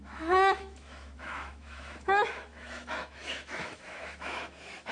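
A woman breathing hard and gasping through a tissue held over her nose and mouth, muffled, with two short rising cries about a half and two and a half seconds in and a sharp breath near the end.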